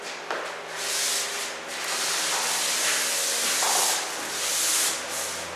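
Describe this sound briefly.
Airless spray gun hissing as it sprays water-based satin enamel onto a window frame. The hiss comes in passes.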